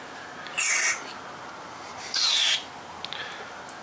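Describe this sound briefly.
Aerosol carburetor cleaner squirted through a thin extension straw into the passages of a Keihin VB carburetor body, flushing out leftover dirt.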